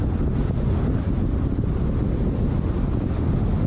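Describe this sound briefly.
Steady wind and road noise from a car driving at highway speed, with wind buffeting the microphone and making it rumble.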